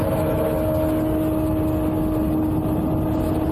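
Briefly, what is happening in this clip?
Land-speed streamliner motorcycle's engine running at high speed with wind rush: a steady high drone that slowly drifts lower in pitch.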